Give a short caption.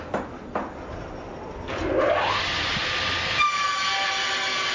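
Wooden boards knock a few times as they are handled on the feed table.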